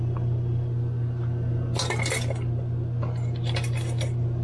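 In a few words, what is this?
metal parts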